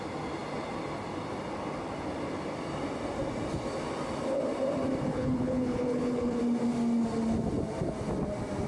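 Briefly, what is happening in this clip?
Queensland suburban electric train pulling in alongside the platform: a steady rumble of wheels on rail, with a motor whine that falls slowly in pitch as the train slows.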